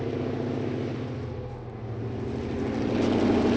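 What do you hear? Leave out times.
Two DA class diesel-electric locomotives, EMD two-stroke diesels, approach under power, their engine sound building.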